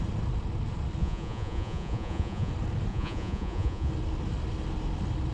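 Honda motorcycle engine running steadily while riding, under a constant low rumble of wind on the microphone.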